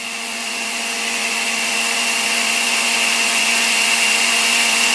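Electric juicer's motor running with a steady hum and high whine as apple pieces are pressed down its feed chute and shredded. It grows slightly louder over the first couple of seconds.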